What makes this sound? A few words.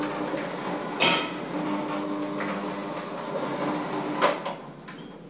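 hand mixer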